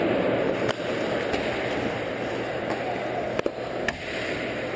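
Ice hockey play on the rink: skate blades scraping and carving the ice over a steady rink noise, with a few sharp stick-and-puck clacks about a second in and twice near the end.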